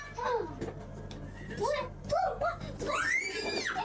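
Young children's voices in excited play: short calls and laughter, then a loud, high squeal that rises and falls near the end.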